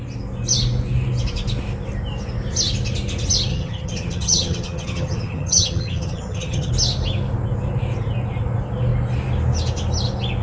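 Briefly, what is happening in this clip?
A flock of sparrows chirping, a steady stream of short chirps.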